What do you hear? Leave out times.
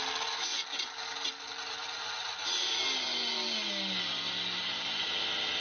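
Oscillating multi-tool cutting into the seized retaining nut of an old knot-meter through-hull.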